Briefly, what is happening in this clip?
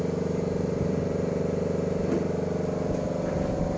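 Steady machine hum, an engine or motor running at constant speed.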